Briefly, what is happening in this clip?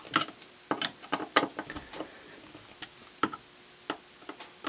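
Hand screwdriver turning small screws into a metal conduit box: faint, irregular clicks and ticks.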